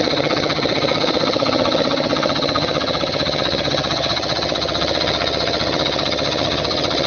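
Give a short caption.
Engine of a walk-behind hand tractor running steadily as its cage wheels churn through a flooded rice paddy.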